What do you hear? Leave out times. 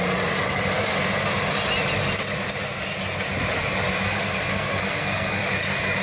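Case Magnum 310 tractor's six-cylinder diesel engine running steadily.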